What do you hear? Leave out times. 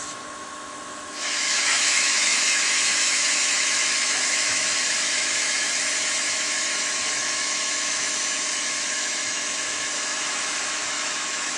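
SNCF 241P steam locomotive venting steam.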